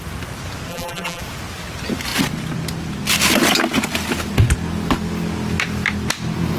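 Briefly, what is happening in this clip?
Camp gear being handled over a low steady hum.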